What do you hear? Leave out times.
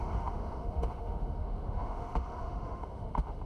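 Recumbent trike rolling along a concrete bike path: steady rushing wind and road noise on the trike-mounted camera, with a few sharp clicks and rattles.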